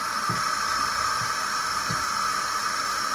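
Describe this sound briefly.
Bathroom sink tap running, a steady stream of water splashing into the basin with an even hiss.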